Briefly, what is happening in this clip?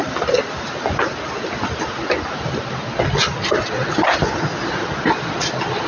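Steady rush of a waterfall, with irregular short knocks and clicks over it.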